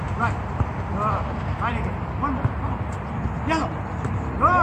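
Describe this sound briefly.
Short, distant voice calls now and then over a steady low outdoor rumble, with a few faint taps scattered through.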